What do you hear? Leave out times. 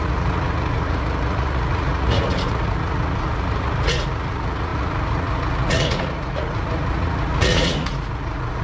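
Tractor engine running steadily while its loader handles a log.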